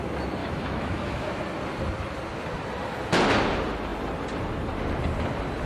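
A ceremonial saluting gun firing one blank round about three seconds in: a single sharp bang that dies away over about a second, heard over steady outdoor background noise.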